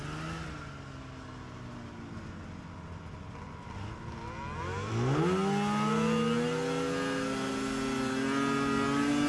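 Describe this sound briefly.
Vintage two-stroke snowmobile engine heard from on board at speed, its pitch wavering and slowly climbing.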